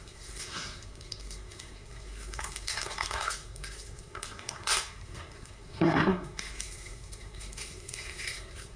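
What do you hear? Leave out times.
Plastic packaging being handled: crinkling and clicking of thin plastic as a chilled cup latte is opened and a plastic straw is worked out of its wrapper.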